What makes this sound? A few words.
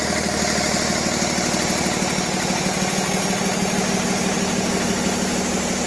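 diesel engine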